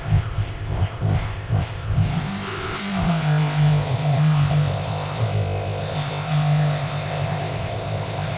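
A Stihl MS250 two-stroke chainsaw, heard at a distance, blipped unevenly for about three seconds, then held at high revs. Its pitch dips twice, typical of the chain bogging down in a felling cut through a pine trunk.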